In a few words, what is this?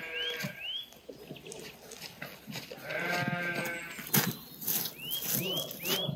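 sheep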